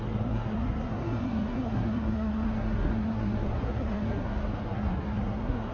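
Bus engine running with a steady hum and road noise as the bus drives along; the hum eases off a little past halfway.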